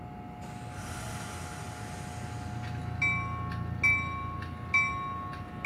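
NJ Transit electric train standing at the platform with a steady electrical hum. About half a second in there is a hiss of air, and about halfway through the train's bell starts ringing, one strike a little under every second, as it readies to depart.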